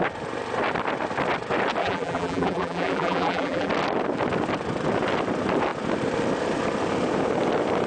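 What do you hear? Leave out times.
A vehicle driving on an open road.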